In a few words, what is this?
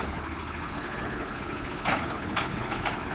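garbage truck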